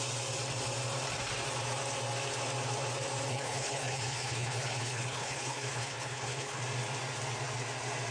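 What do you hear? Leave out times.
A steady machine hum with several fixed tones.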